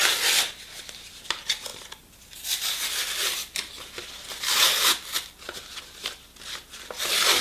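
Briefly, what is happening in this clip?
Thin plastic film being peeled by hand off the paper of a laminated pouch.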